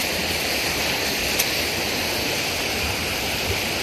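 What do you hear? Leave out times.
Steady wash of lake waves on the shore, mixed with wind buffeting the microphone.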